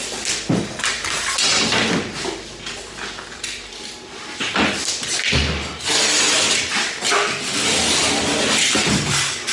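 Scattered knocks, clicks and thuds from a drywall worker handling his tools and moving about, the loudest knock about a second in, with a stretch of hiss from about the middle to near the end.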